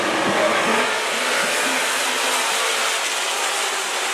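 A field of hobby-class dirt-track race cars running hard under green, heard as a loud, steady din of many engines.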